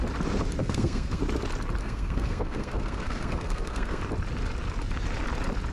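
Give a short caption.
Wind rushing over the microphone and mountain-bike tyres rolling over a dirt trail at speed: a loud, steady rumbling roar.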